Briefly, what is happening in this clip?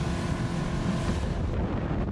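Four-stroke outboard motor running at speed on a small skiff, a steady hum under heavy wind noise on the microphone and water rushing past the hull.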